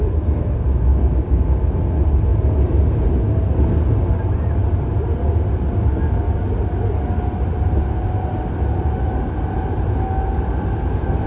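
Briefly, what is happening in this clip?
Running sound of a Yokohama Municipal Subway 3000A train with Mitsubishi GTO-VVVF traction equipment, heard on board: a steady rumble of wheels on rail under a thin motor whine.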